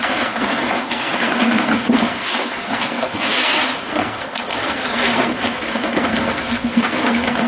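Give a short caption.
Hands working a woven fabric-webbing chair seat: rustling and scraping of the webbing as it is pressed, tucked and pulled tight.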